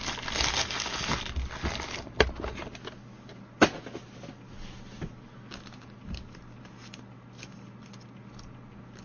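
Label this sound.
card packaging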